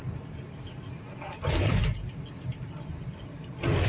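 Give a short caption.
Car tyres running over raised transverse rumble strips on the highway, heard from inside the cabin.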